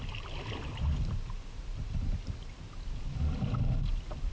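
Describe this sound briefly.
Sea kayak being paddled on calm water.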